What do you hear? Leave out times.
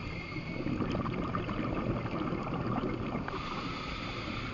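Scuba diver's regulator exhaust bubbles, recorded underwater through a GoPro housing.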